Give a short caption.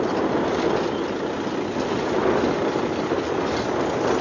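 Off-road vehicle driving along a rough sandy bush track: steady engine and road noise.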